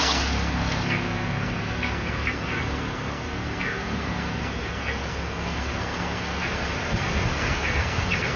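Outdoor ambience: a steady low rumble with short high bird chirps scattered through it, and a couple of brief knocks right at the start.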